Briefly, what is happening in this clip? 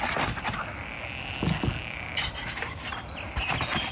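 Pulp-paper egg crates rustling, scraping and knocking against each other and the plastic bin as they are handled and packed in tightly by hand: a string of short, irregular clicks and scrapes.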